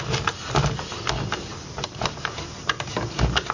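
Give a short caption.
Screwdriver working the pivot bolt and nut of a wooden folding table's leg: a long run of quick, irregular metal clicks and scrapes.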